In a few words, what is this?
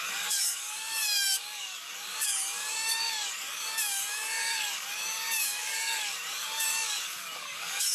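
power tool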